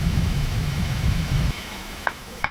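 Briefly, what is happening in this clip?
Wooden mallet driving a sharpened wooden stake into the ground.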